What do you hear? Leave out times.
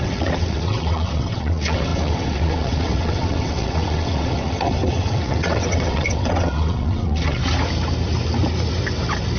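Water running into a stainless-steel sink full of glasses and cutlery during washing-up, with a steady low hum underneath and occasional sharp clinks scattered through.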